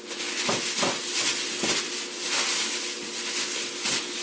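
Plastic-gloved hand tossing shredded green papaya salad in a glass dish: continuous crinkly plastic rustling and wet squishing of the shreds, with a few sharper knocks against the dish.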